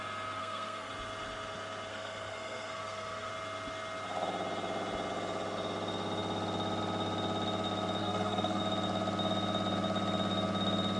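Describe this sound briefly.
Milling machine spindle running a carbide boring bar in reverse, fly-cutting a small metal part into a ball shape, with a steady hum.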